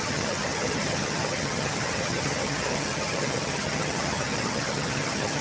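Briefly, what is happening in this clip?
Vazhachal waterfall on the Chalakudy River rushing over rocks in full spate, swollen by heavy rain: a steady, dense rush of white water.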